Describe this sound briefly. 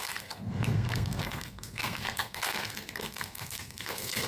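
Crinkly plastic candy wrapper being twisted and peeled open by hand to free a heart-shaped chocolate: a dense run of crackling crinkles with two short pauses.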